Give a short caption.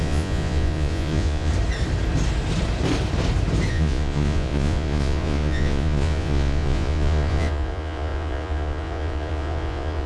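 Freight train of open hopper cars rolling past with a steady heavy rumble.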